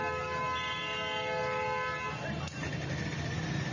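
A vehicle horn sounds one steady blast of about two seconds, then cuts off. Street noise and engine rumble run underneath.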